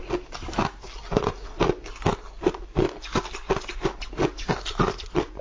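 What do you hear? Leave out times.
Blue frozen ice being bitten and chewed close to a clip-on microphone: a fast, continuous run of crisp crunches and crackles.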